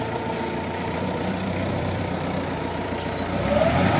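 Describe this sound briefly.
Linde forklift's engine running steadily as it drives a pallet.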